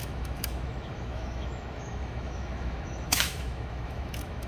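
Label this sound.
air rifle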